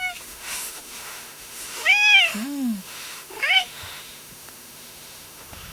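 Domestic cat meowing three times, the middle meow the longest and loudest, the last one short and rising.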